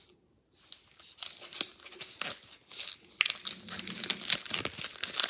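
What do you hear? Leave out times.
Clear plastic film being torn off a paper instant-noodle cup and crinkled in the hands.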